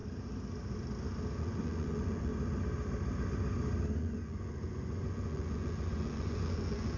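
Honda CB500 racing motorcycle's parallel-twin engine running at low revs as the bike rolls slowly along, heard from a camera mounted on the bike. Two short clicks sound just after the start.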